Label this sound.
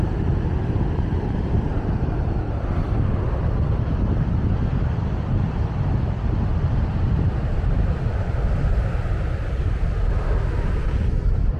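wind and surf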